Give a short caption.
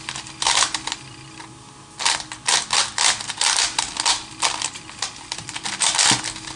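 4x4x4 Rubik's cube being turned fast in a speedsolve: rapid plastic clicking and clacking of the layers, in quick runs broken by short pauses.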